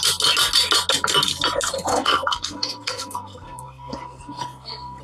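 Rapid metallic clinking and clicking as a chrome pillar tap is turned and tightened in the tap hole of a ceramic wash basin. The clicking is dense at first and dies down to a few scattered ticks after about three and a half seconds.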